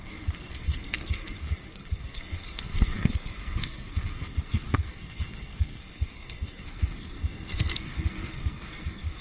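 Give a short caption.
Mountain bike rolling down a dirt singletrack: rumbling tyre noise and wind.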